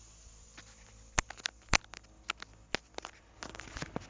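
A string of sharp clicks and knocks, starting about one and a half seconds in, the two loudest close together near the start: handling noise from the recording phone being picked up and repositioned.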